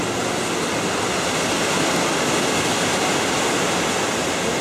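Ocean surf breaking on a sandy beach: a steady roar of waves and foam that swells a little louder in the middle.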